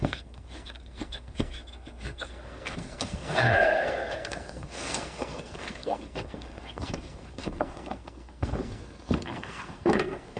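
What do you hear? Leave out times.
Scattered knocks, clunks and rustles of camping gear and bedding being handled inside a truck camper.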